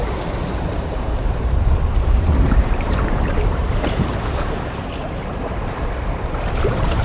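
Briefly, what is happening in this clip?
Wind buffeting the microphone as a steady low rumble, with the rush of open sea around a sailing yacht.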